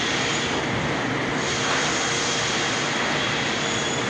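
Woodworking machinery running steadily on a timber-processing floor, around an automatic push-feed crosscut saw. It is a loud, even machine noise with faint steady whines in it.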